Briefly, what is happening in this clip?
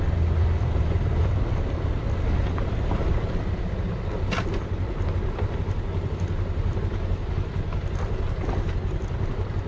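Motorcycle engine running steadily at riding speed on a dirt road, with road and wind noise over it.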